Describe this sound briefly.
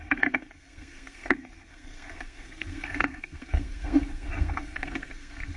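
Water rushing and splashing along the hull of a small sailboat under way, with spray flying off the bow.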